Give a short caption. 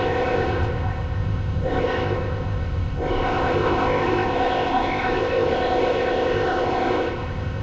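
Diesel freight locomotive horn sounding a long blast, a short one and a longer one.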